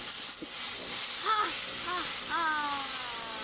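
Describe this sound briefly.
Loud, steady hiss of smoke gushing from a smoke-producing device.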